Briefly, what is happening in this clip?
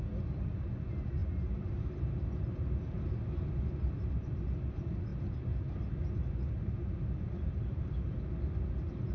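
Steady low roar in the cabin of a Boeing 787-9 Dreamliner on final approach: engine and airflow noise heard from a seat over the wing, with the flaps extended.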